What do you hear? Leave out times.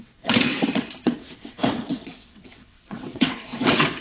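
Plastic windscreen cowl panel being handled and worked loose by a gloved hand: a string of sharp plastic clicks and knocks with scraping and rustling between them.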